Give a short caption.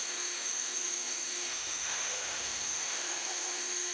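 Electric 450-size RC helicopter (a Trex 450 clone) running at hover speed, with its brushless motor and gears whining steadily over the rotor noise, during a stability test after its blades were tracked.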